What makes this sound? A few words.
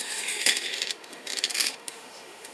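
clatter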